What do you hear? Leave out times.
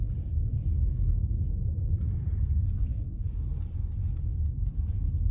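Steady low rumble of road and engine noise heard inside a moving car.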